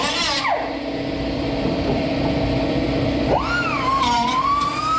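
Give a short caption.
A power tool with a cut-off wheel cuts into car-body sheet metal, its pitch wavering under load.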